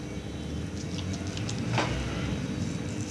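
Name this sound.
cutlery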